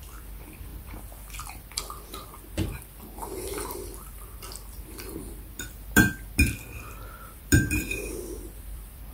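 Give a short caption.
Metal fork clinking and scraping against a ceramic plate while a meal is eaten.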